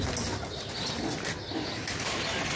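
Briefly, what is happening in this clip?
Domestic pigeons' wings flapping and clattering in short, irregular bursts, fairly faint.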